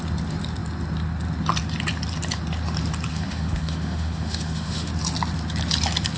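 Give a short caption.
Shiba Inu licking and chewing its food from a stainless steel bowl: faint, scattered small clicks and wet mouth sounds over a low steady hum.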